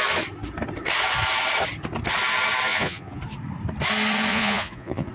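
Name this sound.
electric screwdriver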